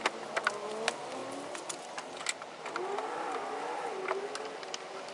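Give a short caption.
A vehicle goes by.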